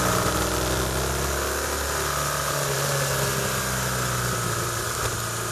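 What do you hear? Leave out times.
BMW R1200RT's boxer-twin engine under way through a run of bends, its revs rising and falling over and over as the throttle is opened and closed, over a steady hiss of wind.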